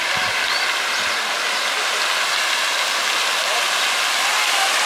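Steady rush of running water, with a few faint high chirps over it.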